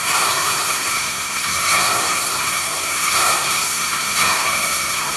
Porto, corner of Rua Cabo Simao - into the drain
i put the microphone into a crack on a drain hatch. power slashes of a strong current in a small space.
1 October 2013, ~17:00